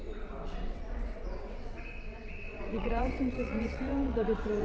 Secret listening to Eurydice, Celje, Slovenia - Public reading 7 in Likovni salon Celje
time fragment from 30m10s till 32m32s of one hour performance Secret listening to Eurydice 7 and Public reading, on the occasion of exhibition opening of artist Andreja Džakušič